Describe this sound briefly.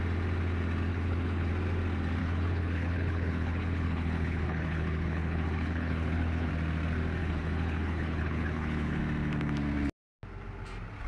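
Fiat 1180 DTH tractor's six-cylinder diesel engine running steadily while it pushes a front-loader V-plow through snow, heard from the cab.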